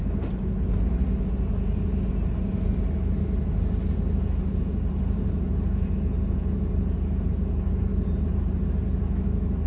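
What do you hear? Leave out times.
Truck engine running with a steady low rumble and a few brief clicks.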